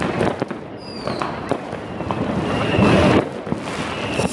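Street fireworks and firecrackers going off without pause: a dense crackle of cracks and bangs, with a few whistles falling in pitch, loudest just after three seconds in.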